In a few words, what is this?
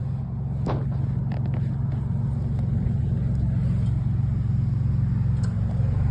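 car engine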